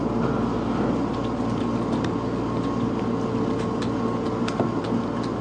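Steady room hum with a few faint clicks and taps of glossy trading cards being handled and flipped through, one slightly sharper tap at the very start.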